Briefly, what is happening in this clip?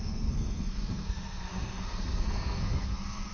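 Small electric FPV drone's motors and propellers buzzing steadily, their pitch sliding up and down as the throttle changes.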